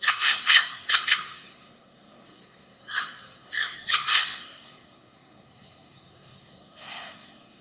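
Amazon parrot calling in harsh squawks: a quick run of about four near the start, three or four more a few seconds later, and one fainter call near the end.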